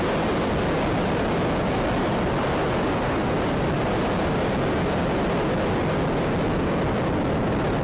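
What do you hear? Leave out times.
Loud, steady rush of wind over the microphone of a camera riding with a person flying face-down along a zip wire at speed.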